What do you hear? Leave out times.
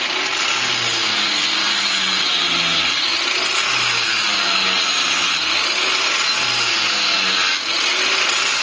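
Angle grinder disc cutting into a steel crankshaft, grinding loudly and without pause.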